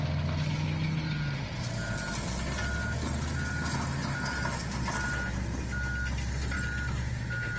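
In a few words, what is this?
construction machinery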